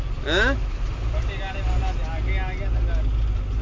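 A truck's diesel engine running, heard from inside the cab as a steady low rumble.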